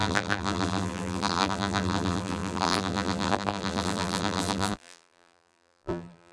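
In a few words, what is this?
drill press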